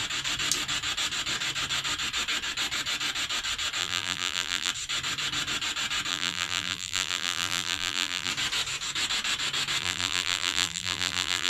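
Steady static-like hiss with a fast, even flutter, and a faint low hum beneath it.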